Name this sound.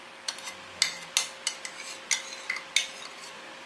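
cooking pot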